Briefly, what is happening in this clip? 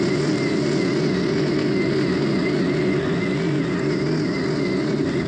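Stihl FS90R string trimmer's small 4-MIX engine running steadily at cutting speed, its spinning line cutting through tall grass.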